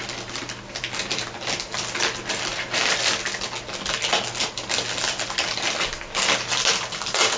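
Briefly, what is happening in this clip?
Crinkling plastic packaging and the clicking and rattling of plastic toy parts as a boxed toy set is unpacked by hand.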